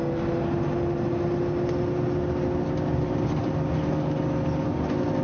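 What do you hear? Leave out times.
Alexander Dennis Enviro400 double-decker bus (Trident 2 chassis, Euro 5 engine, Voith automatic gearbox) heard from inside the saloon while under way.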